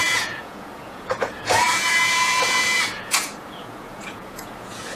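A small electric motor whining in two bursts of about a second each, one ending just after the start and one about one and a half seconds in, each rising quickly in pitch and then holding steady, with a couple of light clicks between them.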